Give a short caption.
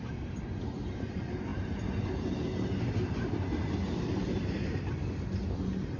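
Double-stack intermodal well cars of a freight train rolling past close by: a loud, steady rumble of steel wheels on the rails.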